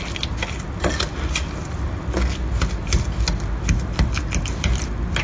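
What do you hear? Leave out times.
A plastic spoon stirring and mashing a soft butter, garlic and sugar mixture in a glass dish. Soft squishing comes with frequent irregular small clicks and taps of the spoon against the glass.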